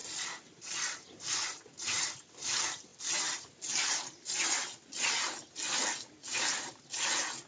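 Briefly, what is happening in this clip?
A goat being milked by hand.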